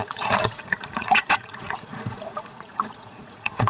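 Shallow seawater splashing and sloshing right against an action camera held at the waterline, in irregular loud bursts.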